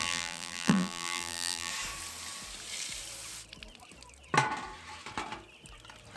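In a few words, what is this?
chicks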